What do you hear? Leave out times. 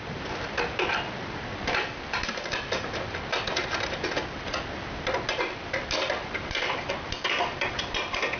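Small irregular metallic clicks and ticks as a hand tool works the clamp screws on an aluminium plate being fitted to a metal rod.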